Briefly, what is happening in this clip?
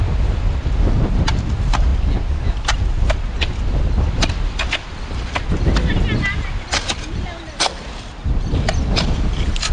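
Wind buffeting the microphone in gusts, with repeated sharp knocks of hoe blades chopping into hard, salt-crusted soil.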